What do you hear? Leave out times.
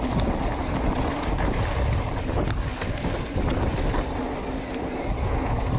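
Wind buffeting the camera microphone along with tyres rumbling over a dry dirt trail as a hardtail mountain bike rides downhill, with a few sharp clicks and rattles from the bike.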